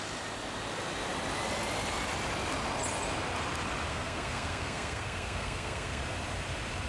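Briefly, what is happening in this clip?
Boeing C-17A Globemaster III's four Pratt & Whitney F117 turbofans spooling up to takeoff power for the takeoff roll.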